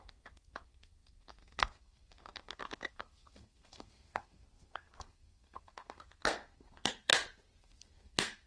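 Irregular plastic clicks, scrapes and rustles of hands prying the snap-on back cover off a Jolla smartphone.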